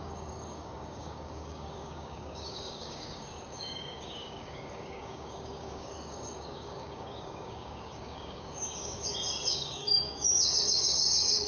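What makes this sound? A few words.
bird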